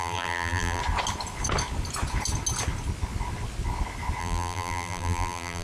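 Light clicks and taps of small objects being handled on a tabletop, a handful of them about one and a half seconds in, the sharpest near the middle of that run, over a faint steady hum.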